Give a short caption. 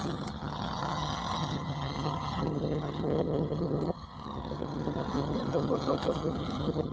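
Radio-controlled model airplane's motor droning steadily as it flies overhead, with wind buffeting the microphone.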